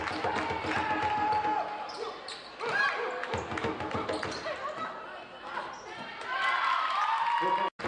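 Sounds of a basketball game in a sports hall: a basketball bouncing on the hardwood court, with voices calling out and the sounds carrying in the big room.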